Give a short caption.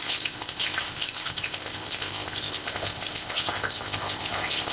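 Battered eggplant and green vegetable tempura deep-frying in a pot of hot oil: a steady, dense sizzle with fine crackling.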